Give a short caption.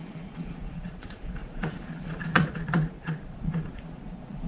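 Sporadic light clicks, taps and small rattles from hands and a screwdriver working on a Sinclair QL's plastic case and circuit board as the board's retaining screws are undone, over a faint steady room hum.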